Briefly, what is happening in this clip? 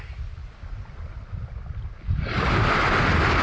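Small waves breaking and washing up a sandy beach. Two swells of hiss rise and fade.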